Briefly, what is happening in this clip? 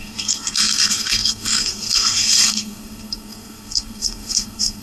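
Handling a screwdriver wallet kit.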